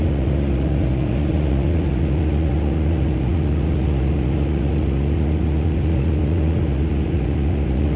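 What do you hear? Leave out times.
Piper PA-28's piston engine and propeller running steadily at cruise power, a constant even drone heard from inside the cockpit.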